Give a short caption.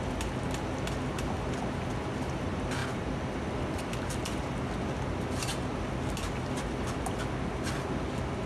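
Metal ladle scraping and tapping against a stainless-steel mesh strainer as tomato pulp is pressed through it, in scattered sharp clicks and scrapes. Under it runs a steady low machine hum.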